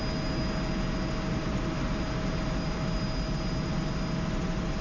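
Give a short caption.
Helicopter in flight, heard from inside the cabin: a steady, loud rumble of rotor and engine with a constant whine held at one pitch.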